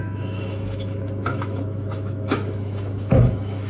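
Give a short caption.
Kitchen clatter over a steady low hum.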